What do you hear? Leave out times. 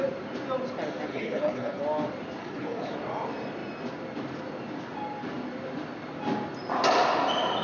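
Racquetball play in an enclosed court: sharp echoing smacks of racquet on ball and ball on walls, with sneakers squeaking on the hardwood floor.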